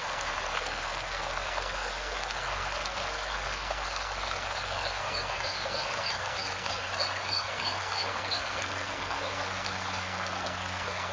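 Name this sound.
river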